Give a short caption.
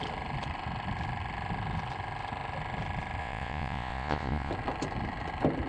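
A fishing boat's engine running steadily.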